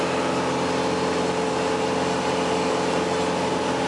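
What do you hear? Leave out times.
Single-engine light plane's piston engine and propeller running at a steady drone, heard from inside the cabin in flight.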